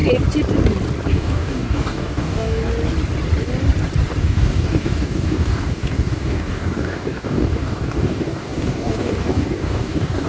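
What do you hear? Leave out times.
Wind buffeting the microphone over the low rumble of a moving safari vehicle, a steady noisy drone that swells and dips throughout.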